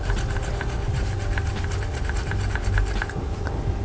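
Fibreglass scratch pen scrubbing back and forth over corroded copper traces on a circuit board, faint rapid scratchy strokes that stop a little over two and a half seconds in. It is scraping off oxide and lifted coating to bare the copper underneath.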